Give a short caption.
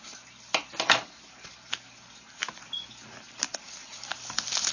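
Hands unboxing a cardboard watch box: a folding knife slitting the box's seal.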